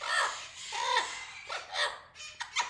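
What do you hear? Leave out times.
Busy mix of bird calls: many short chirps and chattering calls overlapping.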